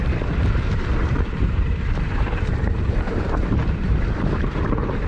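Mountain bike rolling down a dry dirt singletrack: steady wind rush on the camera microphone over tyre noise on dirt, with small clicks and rattles from the bike and dry grass and mustard stalks brushing against it.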